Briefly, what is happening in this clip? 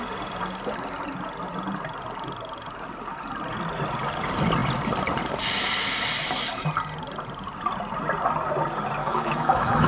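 Scuba regulator breathing, muffled through an underwater camera housing.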